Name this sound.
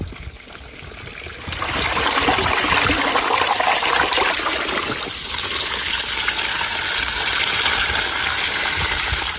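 water pouring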